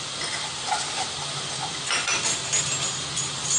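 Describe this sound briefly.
A metal spoon clinking against a stainless steel mixing bowl while stirring dry wheat flour.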